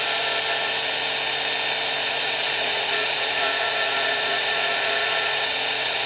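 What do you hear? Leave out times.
Angle grinder with a 50-grit sanding disc running steadily while grinding away the back cut of MDF crown moulding to cope it: a constant motor whine under an abrasive grinding hiss.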